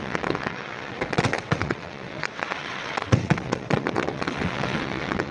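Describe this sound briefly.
Fireworks display: aerial shells bursting in rapid, continuous bangs and crackles, with people talking underneath.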